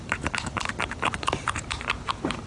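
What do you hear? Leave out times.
A nail polish bottle's black brush cap being pumped up and down in the bottle neck, giving rapid runs of close-up clicks.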